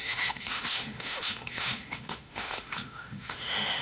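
Pokémon trading cards being handled and slid against one another in the hand, a run of short dry rustles and flicks, loudest in the first two seconds.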